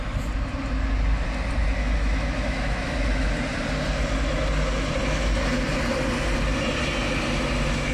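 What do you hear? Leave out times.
LNER Class 91 electric locomotive and its coaches rolling slowly past at a station platform: a steady rail running sound.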